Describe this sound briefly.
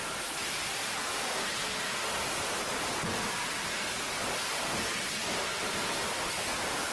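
Loud, steady machinery din of a forging shop with CNC forging hammers and presses running.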